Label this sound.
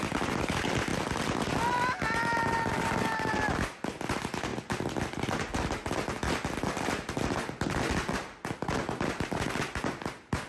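firecrackers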